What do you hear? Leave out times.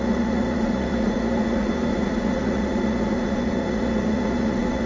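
Steady electrical or machine hum made of several constant tones over a low hiss.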